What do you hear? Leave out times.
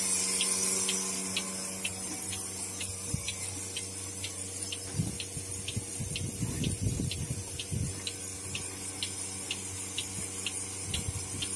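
Portable bucket milking machine running.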